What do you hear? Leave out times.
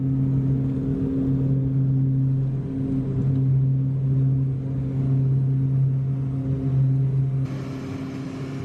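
Small propeller aircraft's engine and propeller at takeoff power, heard from inside the cabin as a loud, steady drone.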